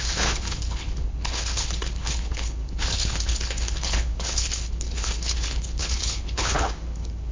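Plastic packaging crinkling and rustling in the hands: a bubble-wrap pouch, then a thin plastic bag, handled and opened, in irregular bursts of crackle.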